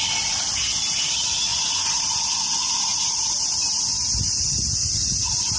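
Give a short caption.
Steady, high-pitched chorus of insects calling without a break.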